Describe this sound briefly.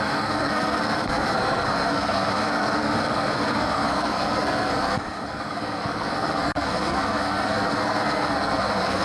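Honda 8 hp four-stroke outboard kicker motor running steadily, pushing the boat along.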